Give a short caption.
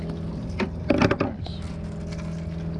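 Boat engine idling steadily.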